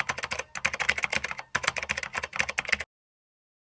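Rapid typing on a computer keyboard: a quick run of keystroke clicks lasting about three seconds, broken by two short pauses, then stopping, used as the sound of on-screen text being typed out.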